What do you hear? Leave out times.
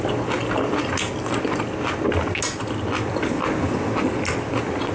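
Close-up eating sounds: a person chewing and biting into rice, boiled pork and greens eaten by hand, with frequent wet mouth clicks and smacks.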